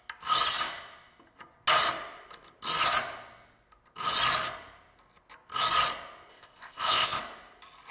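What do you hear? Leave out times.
Saw file rasping across the steel teeth of a hand saw in a vise.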